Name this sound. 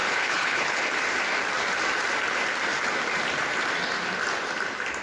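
applause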